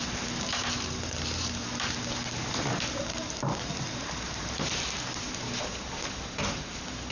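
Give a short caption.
Butter sizzling in a nonstick frying pan, with irregular light taps and scrapes as mini marshmallows are tipped in and stirred with a spatula while they melt.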